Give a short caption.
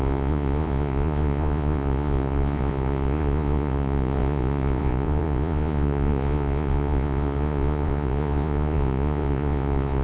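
Excursion boat's engine running steadily, a constant low hum with a few steady tones, heard from on board.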